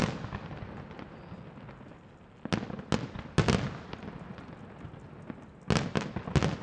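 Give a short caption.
Aerial fireworks display.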